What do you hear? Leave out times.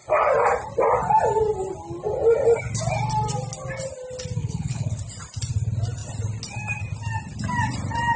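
Husky howling, yelping and whining again and again while being mated.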